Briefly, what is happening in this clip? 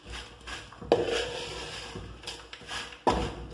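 Flat metal spatula scraping and knocking against a large aluminium uruli while stirring fried sev through thickened sugar syrup until the sugar crystallises on it. The strokes are irregular.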